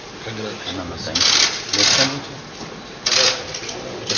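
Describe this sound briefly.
Indistinct chatter of several people talking in a large hall.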